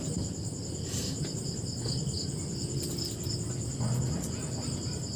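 Crickets chirping: a steady, high, rapidly pulsing trill, with a few faint clicks over it.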